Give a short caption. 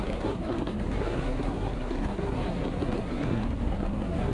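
Strong wind buffeting the microphone on the open deck of a container ship under way, a loud steady rushing with uneven flutter.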